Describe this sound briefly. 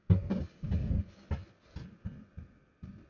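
Computer keyboard typing, heard as a run of short, uneven, muffled thumps.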